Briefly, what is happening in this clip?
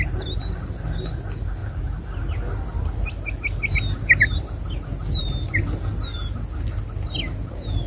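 Wild birds calling: many short, high chirps from small birds throughout.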